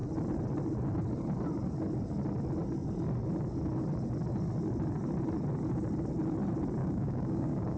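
Boeing 747's four jet engines and rushing airflow heard inside the passenger cabin in flight after takeoff: a loud, steady, deep drone with no change.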